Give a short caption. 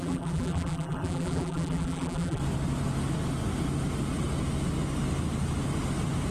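Robinson R44 helicopter in cruise flight, heard inside the cabin: its piston engine and rotors make a steady, loud drone with a strong low hum that holds unchanged.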